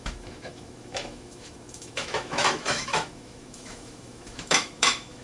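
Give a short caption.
Kitchenware being handled: scattered sharp clinks and knocks of dishes and cookware on a glass-top electric stove, as a ceramic plate is set down beside a frying pan.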